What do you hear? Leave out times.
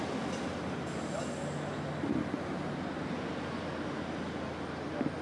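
Traffic noise in a motorway jam.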